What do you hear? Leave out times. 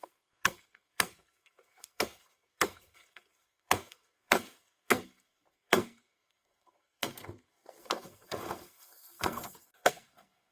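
Repeated chopping of wood with a bladed tool.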